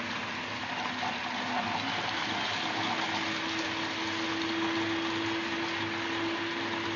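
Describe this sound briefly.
Philips food processor running, its blade grinding pieces of hard stale bread into breadcrumbs.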